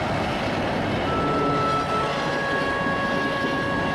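A real train running on the rails, a steady rumbling noise. A couple of thin, steady high tones come in about halfway through.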